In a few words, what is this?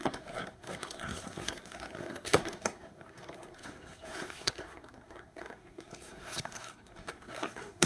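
booster pack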